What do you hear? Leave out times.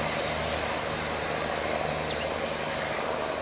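Locomotives running slowly through a station, giving a steady mechanical hum with a low drone and a mid-pitched whine.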